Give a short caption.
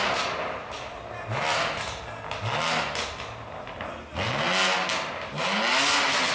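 BMW M4 G82's twin-turbo straight-six, on a freshly fitted aftermarket exhaust, being blipped repeatedly while stationary: about seven short revs, the pitch climbing and falling each time. Exhaust pops and crackles come on the lift-offs, from the car's stock engine software.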